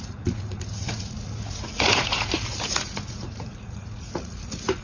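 Jewelry and its packaging being handled: a rustling crinkle about two seconds in, and scattered light clicks and taps of small metal pieces, thickening near the end.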